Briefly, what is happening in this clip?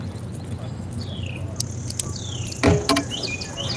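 Kayak on a lake: a few short bursts of water and handling noise against the hull.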